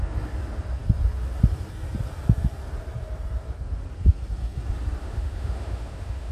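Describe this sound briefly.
Low rumble of wind and handling noise on the microphone.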